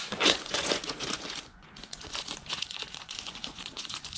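Clear plastic wrapping crinkling as it is pulled and handled over a flat-packed speaker cabinet panel. The crackling is loudest in the first second and a half, then carries on more softly.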